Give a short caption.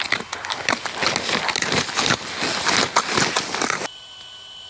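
German Shepherd chewing and crunching food close by: a quick, irregular run of crunches.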